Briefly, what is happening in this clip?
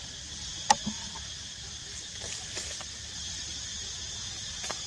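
Steady, high-pitched chorus of insects.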